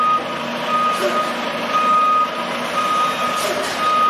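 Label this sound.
reversing alarm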